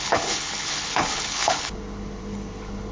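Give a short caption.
Oatmeal and chopped vegetables sizzling in a frying pan.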